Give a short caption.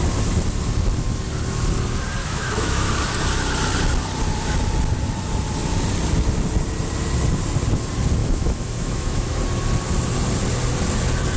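Wind buffeting the microphone with a steady low rumble, and vehicle engines droning in the distance, their pitch wavering slowly up and down.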